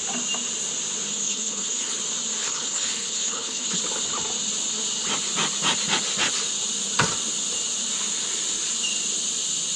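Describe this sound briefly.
Insects around an open honeybee hive.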